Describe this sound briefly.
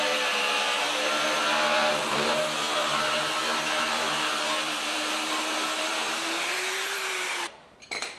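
A corded angle grinder runs and cuts at an old wooden window frame, its pitch wavering under load.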